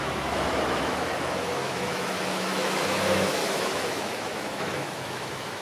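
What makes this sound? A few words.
vehicle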